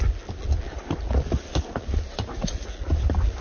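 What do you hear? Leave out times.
A horse walking on a dirt trail through brush: a scatter of irregular hoof clicks and knocks over a low rumble.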